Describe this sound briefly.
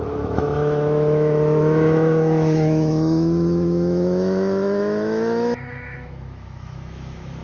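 Road vehicles passing one after another through a hairpin bend: motorcycle engines accelerating through the turn and a camper van going by, with a few abrupt cuts between passes.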